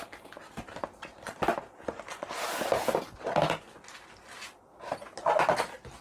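Product box being opened and its contents handled: a string of clicks, knocks and rustles, with a longer rustling scrape about two and a half seconds in.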